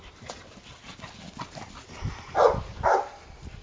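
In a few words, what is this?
dog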